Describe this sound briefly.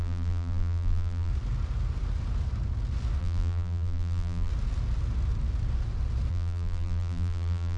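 Steady low rumble of a car driving on a wet road, heard inside the cabin, with heavy rain hitting the windshield and the wipers sweeping across it.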